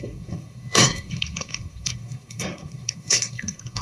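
An egg being cracked on the rim of a glass mixing bowl: a sharp tap about a second in and another at about three and a half seconds, with a few faint ticks of eggshell and handling between them.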